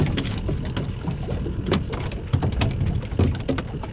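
Water slapping and splashing against a small boat's hull, with irregular sharp ticks and wind rumbling on the microphone.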